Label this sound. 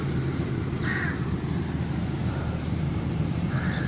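bird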